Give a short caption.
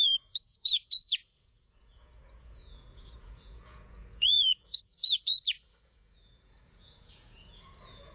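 Female oriental magpie-robin calling.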